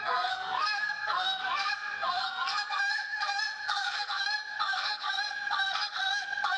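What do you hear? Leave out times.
A goose call being blown in a competition calling routine. Two separate honks come first.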